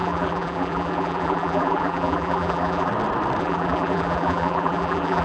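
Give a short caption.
A motor vehicle running steadily.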